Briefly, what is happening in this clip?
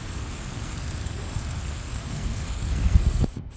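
Steady rain with rolling thunder.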